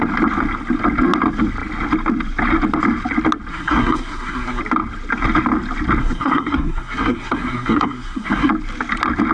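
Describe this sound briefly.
Water splashing and slapping against a kayak's bow as it cuts through choppy waves, in a constant run of irregular splashes. Wind rumbles on the microphone underneath.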